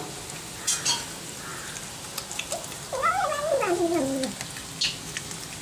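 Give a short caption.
Kitten chewing raw fish, with a series of sharp crunching clicks.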